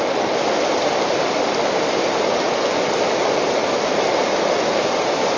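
Steady rush of flowing water, an even hiss without breaks or distinct splashes.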